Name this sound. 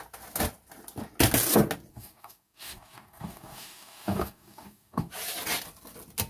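cling wrap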